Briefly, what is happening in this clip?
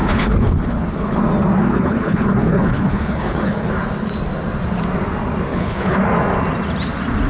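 Residential street ambience: a steady low rumble of distant traffic.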